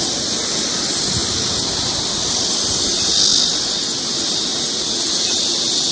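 Steady high-pitched insect chorus, such as crickets or other summer insects, that swells briefly about halfway through.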